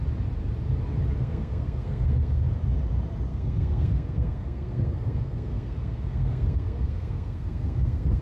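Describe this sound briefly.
Siemens Combino low-floor tram heard from inside the passenger compartment, running steadily with a low rumble from wheels and running gear.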